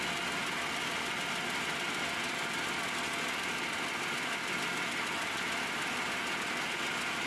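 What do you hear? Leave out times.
A 1998 GMC 3500 tow truck's 7.4-litre V8 runs steadily while the wrecker's hydraulic boom is worked.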